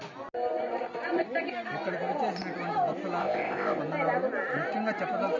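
Speech only: people talking, with other voices chattering around them, and an abrupt edit cut about half a second in.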